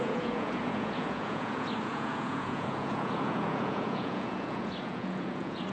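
Road traffic on a town street: a vehicle's tyre and engine noise, fading a little near the end. Short high chirps repeat about once a second through it.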